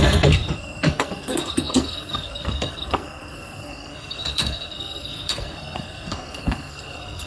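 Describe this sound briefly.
Things being handled and set down in a small room, with rustling, knocks and clicks in bunches.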